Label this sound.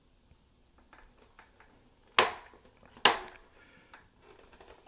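plastic figure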